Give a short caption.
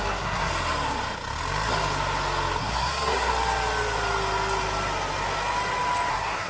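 Kubota M8540 tractor's diesel engine working under load as its front blade pushes earth and brush, the engine note rising and falling over and over as the load changes.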